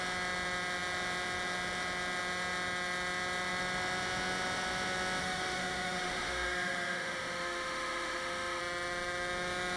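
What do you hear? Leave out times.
Onboard sound of an RC plane's electric motor and propeller in flight: a steady, loud whine with a rush of air over the airframe.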